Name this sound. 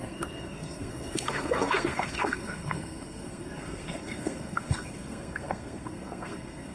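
fish splashing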